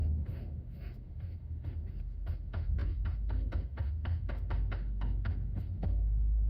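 One-inch chip brush laying white chalk paint onto a wooden board, the bristles scratching across the wood in quick short strokes, several a second and thickest in the middle. Near the end a low rumble comes in and the sound grows louder.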